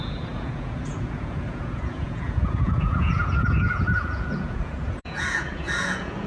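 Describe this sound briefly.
Crow cawing.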